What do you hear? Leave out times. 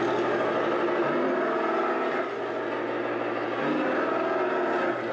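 Tamiya RC Ford F350 Highlift truck driving across a wooden floor: a steady engine-like drone whose pitch steps up and down as it drives.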